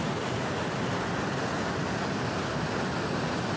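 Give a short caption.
River rapids: white water rushing over and around rocks, a loud, steady, unbroken rush.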